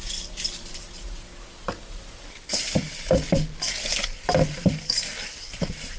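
Gloved hand tossing whole potatoes in an oily spice marinade in a stainless steel bowl: wet squishing and the potatoes knocking against the bowl, with several louder squelches between about two and a half and four and a half seconds in.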